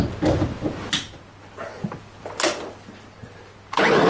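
A few clicks and knocks from the plug and cord being handled, then near the end the Kirby Ultimate G (G7) upright vacuum's motor switches on suddenly and runs loud and steady.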